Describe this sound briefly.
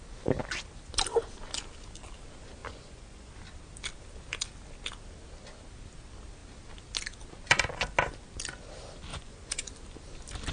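A person eating close to the microphone: chewing and biting on a curried boiled egg, with many short sharp mouth clicks and smacks scattered through.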